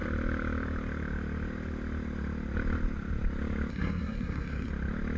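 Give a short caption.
Enduro dirt bike's engine running under changing throttle, the revs rising and falling as it rides a leaf-covered forest trail.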